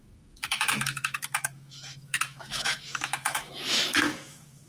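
Computer keyboard typing in two quick runs of keystrokes, with a short soft rush of noise near the end.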